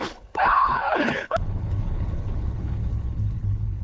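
A short voice-like call, then about a second and a half in a steady low rumble starts abruptly: a Nissan Titan pickup's V8 running, heard from inside the cab.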